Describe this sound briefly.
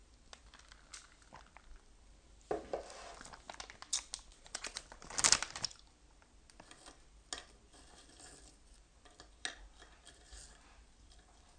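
Crunchy corn snacks being chewed close to the microphone: scattered crackling crunches.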